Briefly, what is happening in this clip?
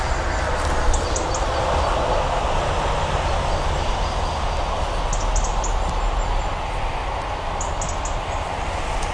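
Outdoor ambience.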